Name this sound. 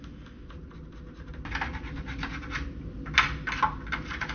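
pencil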